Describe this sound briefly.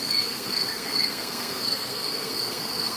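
Honeybee colony humming faintly on the comb.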